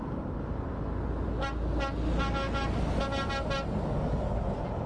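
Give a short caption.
Heavy trucks driving past on a busy road, engines and tyres running steadily.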